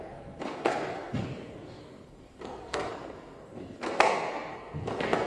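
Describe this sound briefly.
Squash rally.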